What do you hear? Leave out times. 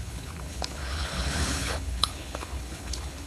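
Close-up eating sounds: scattered small clicks of a plastic spoon in soft dragon fruit ice cream and quiet chewing.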